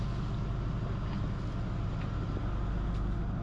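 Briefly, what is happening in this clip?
Fishing boat's onboard motor running with a steady, loud low hum.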